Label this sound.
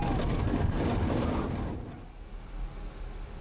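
steam whistle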